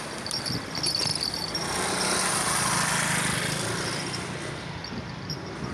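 A motor vehicle passing close, its engine and road noise swelling to a peak about three seconds in and then fading. A sharp click comes just after one second.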